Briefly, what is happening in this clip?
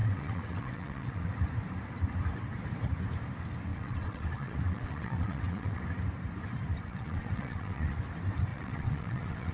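Steady road noise inside a moving car's cabin: a low, even rumble of tyres and engine while driving along a highway.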